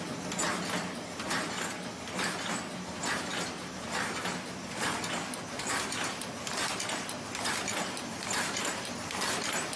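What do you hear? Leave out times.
TX-DL12 automatic paper cup making machine running in production.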